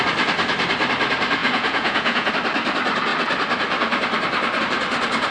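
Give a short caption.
Steam locomotive and its train approaching on the main line, the rail and engine noise growing steadily louder.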